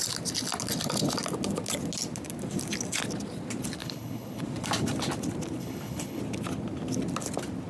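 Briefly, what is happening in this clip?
Slime being stretched, pulled apart and dropped into a plastic bin.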